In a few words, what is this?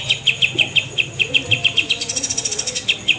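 bulbul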